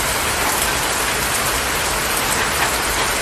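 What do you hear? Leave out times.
Steady heavy rain falling on open water, a dense even patter of drops.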